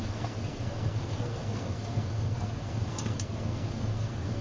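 Steady cabin noise inside an Airbus A380 airliner on final approach: loud engine and airflow noise with a strong low hum. Two faint clicks come a little past three seconds in.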